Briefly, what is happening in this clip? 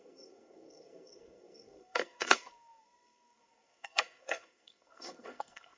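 Canoe paddle strokes on calm lake water: the blade dips and splashes and water drips off it.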